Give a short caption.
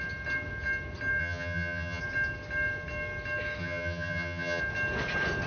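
Freight train's boxcars rolling past: a steady rumble of wheels on rails, with a steady high-pitched ring held throughout. Occasional sharp clanks come through.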